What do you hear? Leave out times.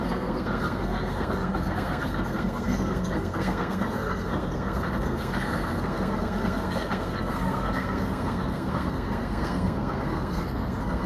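Heavy tracked earthmoving machinery at work.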